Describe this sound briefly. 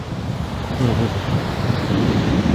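Strong sea wind buffeting a clip-on lapel microphone, a loud, gusting low rumble, over the wash of small waves breaking on a sandy beach.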